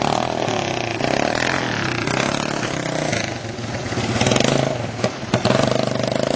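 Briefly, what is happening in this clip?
Go-kart's Honda GX200 single-cylinder four-stroke engine running hard, its pitch rising and falling again and again as the throttle is opened and let off.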